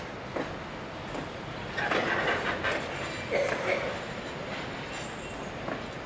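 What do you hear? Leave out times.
Loaded container flat wagons of a freight train rolling past close by, their wheels clicking over the rail joints above a steady rumble.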